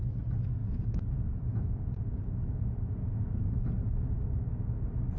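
Steady low rumble of a car's engine and tyres heard from inside the cabin while driving, with a faint click about a second in.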